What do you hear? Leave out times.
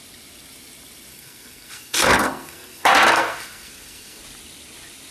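Accra banana fritters (banana-and-garri dough balls) frying in hot oil in a pan, a faint steady sizzle.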